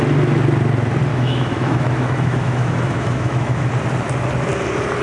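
A motor vehicle's engine running, a steady low hum that fades away about four and a half seconds in, over a steady hiss.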